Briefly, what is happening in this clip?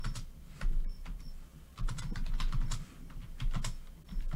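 Irregular runs of quick light clicks and taps, with soft low thumps beneath them.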